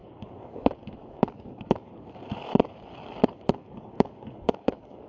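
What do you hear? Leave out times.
Aerial fireworks display: shells bursting in an irregular stream of sharp bangs, sometimes several in quick succession, over a continuous rumble and crackle.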